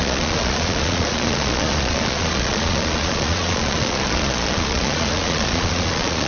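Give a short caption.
Dhuandhar Falls, a broad waterfall on the Narmada, rushing with a loud, steady noise of falling water.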